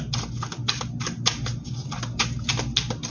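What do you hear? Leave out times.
A tarot deck being shuffled by hand: a quick, irregular run of light card clicks and flicks as the cards slip against each other.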